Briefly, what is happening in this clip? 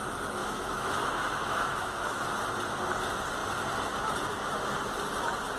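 A Volkswagen 17-230 OD city bus under way, heard from inside its cabin: the front-mounted diesel engine and road noise make a steady rumble.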